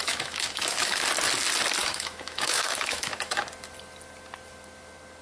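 Plastic rotisserie-chicken bag crinkling as it is handled and tipped to pour out its juice, in two spells of crackling rustle over the first three and a half seconds.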